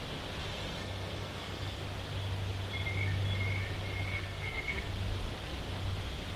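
Steady outdoor wind rustle in the trees over a low rumble. A bird gives a short run of four quick chirps about halfway through.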